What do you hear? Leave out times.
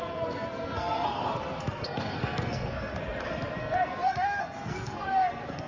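Indoor volleyball rally in a large gym: the ball is struck and bounces on the hard court floor in sharp, repeated hits, while players shout calls. The sound echoes through the hall.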